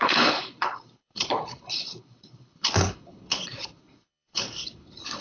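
Irregular knocks and clatter of kitchen work on a countertop, about one or two a second, the loudest just after the start.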